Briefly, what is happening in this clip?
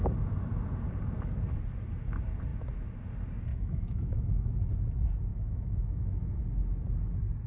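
Car interior driving noise: a steady low rumble of engine and tyres on the road, easing off in the last part as the car slows.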